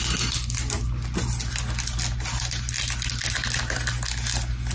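Crinkling and tearing of a Cadbury Flake bar's plastic wrapper being opened, a dense run of small, irregular crackles.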